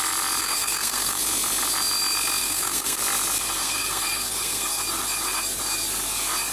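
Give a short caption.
Bench grinder running while a long steel bolt is held and turned against its spinning wheel: a steady abrasive rasp over the motor's high whine.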